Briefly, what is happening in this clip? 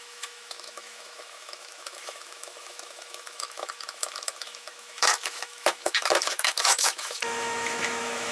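Hand screwdriver working screws into a back plate on a small wooden box: scattered light clicks, scrapes and handling noises.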